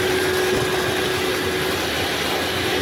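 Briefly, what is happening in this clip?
Daniatech LiquidMaster batch mixer running: its motor and pump make a steady hum with a faint constant whine, with liquid churning as it circulates through the stainless-steel tank.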